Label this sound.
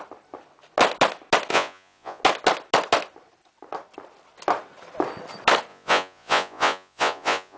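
pistol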